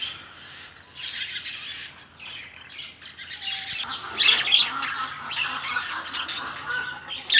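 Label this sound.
birds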